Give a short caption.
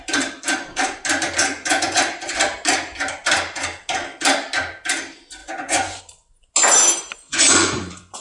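Foil impression tool being rocked back and forth in a CISA ASIX lock cylinder clamped in a metal vise.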